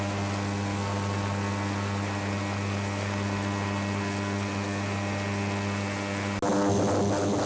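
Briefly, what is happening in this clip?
Ultrasonic cleaner running with watch case parts in its bath.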